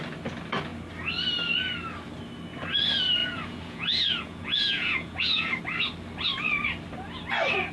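A baby squealing in a run of high-pitched, arching cries: one longer cry about one and a half seconds in, then shorter ones roughly every half second. Two sharp clacks come about half a second in, before the squeals.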